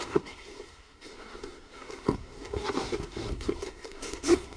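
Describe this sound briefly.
Sneakers being worked on by hand: irregular rubbing and scraping strokes.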